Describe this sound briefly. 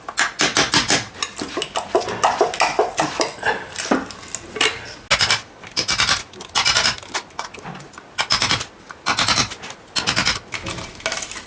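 Hammer driving a chisel into the wall around an old switch back box to chip out the plaster.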